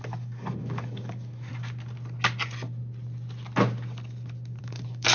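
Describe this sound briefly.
Packaging crinkling and tearing as a slabbed trading card is drawn out of a foil bag, in a few short bursts.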